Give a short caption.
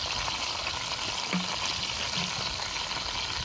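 T-bone steaks sizzling steadily in hot fat in a metal pan while a spoon bastes them, with a few light clicks of the spoon against the pan.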